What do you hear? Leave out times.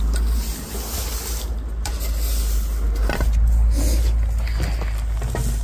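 Dry straw rustling and crunching as it is chopped and scraped with a wooden-handled hand tool beside a wicker basket.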